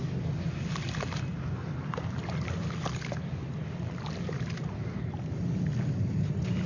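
Hands sloshing and splashing in a tub of water while lumps of wet grey charcoal-clay paste crumble and drop into it, with many small scattered splashes and crackles. A steady low rumble runs underneath.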